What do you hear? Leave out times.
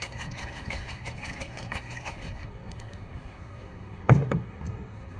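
Liquid sloshing and splashing inside a 500 ml glass Erlenmeyer flask shaken by hand.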